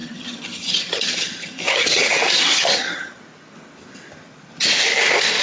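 A plastic scoop scraping and rustling in a tub of powdered supplement, with powder tipped into a plastic shaker bottle. It comes in two spells of scratchy rustling with a pause of about a second and a half between.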